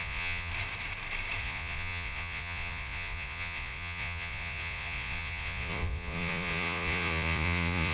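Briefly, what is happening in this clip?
Steady wind rush and road rumble on a hood-mounted action camera of a car driving along at speed.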